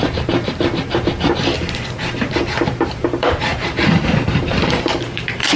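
Fingers rubbing and scratching at the corner of a plastic Cricut transfer-tape sheet to peel it from its backing: a steady run of small scratchy ticks, with sharper clicks about three seconds in and again near the end.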